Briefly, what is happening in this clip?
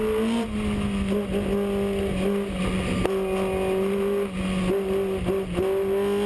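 Racing engine of a 1963 Lotus 23B Ford heard from on board at full volume. It pulls hard.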